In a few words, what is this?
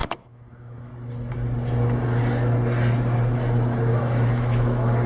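machine hum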